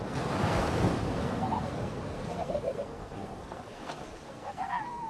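Small sea waves breaking and washing up on a beach, with one swell of surf about half a second in that eases off over the next couple of seconds.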